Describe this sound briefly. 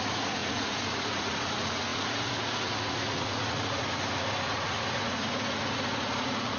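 Diesel engines of heavily loaded MAN TGS 40.440 trucks running steadily under load as they climb a steep grade, one hauling a crawler crane on a lowbed trailer.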